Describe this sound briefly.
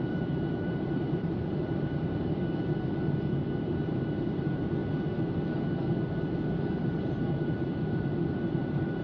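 Steady airliner cabin noise in cruise flight: a dense, even drone of jet engines and airflow.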